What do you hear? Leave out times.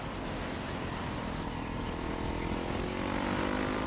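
Yamaha YZ450F single-cylinder four-stroke dirt bike engine under way, its pitch climbing and dropping back several times as the rider accelerates and shifts, over heavy wind rush on the microphone.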